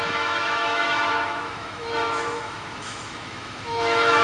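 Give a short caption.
Diesel freight locomotive's multi-chime air horn sounding the grade-crossing signal as the train approaches: the tail of one long blast.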